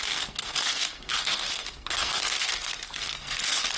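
Baking parchment crinkling and rustling as freshly baked ciabatta loaves are lifted and shifted on it, in a run of bursts with short gaps between them.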